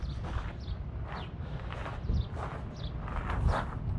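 Footsteps crunching on gravel, about two steps a second.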